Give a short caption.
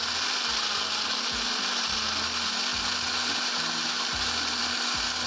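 Countertop blender running at full speed, blending a peach smoothie with ice, milk and yogurt in the jar.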